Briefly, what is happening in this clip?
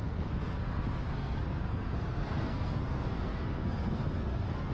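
Car being driven: steady engine and tyre-on-road noise.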